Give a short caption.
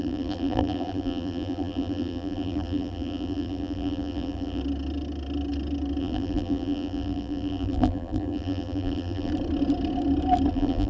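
A bicycle rolling along an asphalt road, heard through a camera mounted on the bike.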